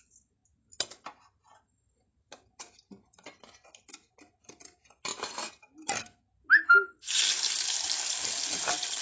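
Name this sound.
frying batter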